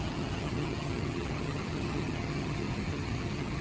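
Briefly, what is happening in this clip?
Steady rushing of Snoqualmie Falls and the river below it, an even noise with most of its weight in the low end.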